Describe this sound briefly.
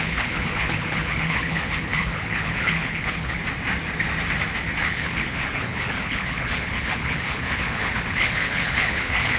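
A train running along the rails, its wheels clacking over the rail joints under a steady rushing noise.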